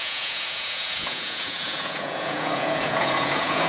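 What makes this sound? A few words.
tram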